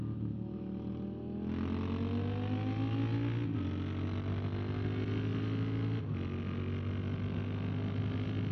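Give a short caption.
Moto Guzzi V7 Stone's air-cooled V-twin on track, revving hard through several upshifts, each marked by a brief break.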